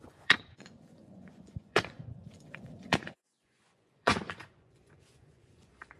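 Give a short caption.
Wood being worked by hand.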